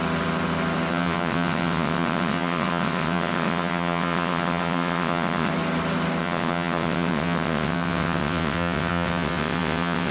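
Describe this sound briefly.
Light aircraft engine and propeller running steadily in level flight, heard from on board, with an even, unchanging pitch.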